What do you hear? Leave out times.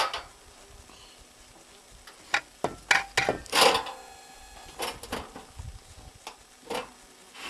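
Irregular light taps, knocks and clatter as a child handles food and a paper plate on a wooden table, close to the microphone.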